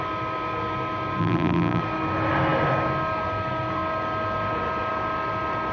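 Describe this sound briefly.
Mazak CNC lathe running with a crankshaft spinning in it.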